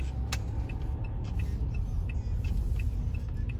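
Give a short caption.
Car road and engine noise heard from inside the cabin while driving.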